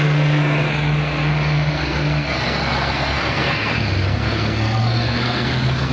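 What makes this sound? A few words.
truck engine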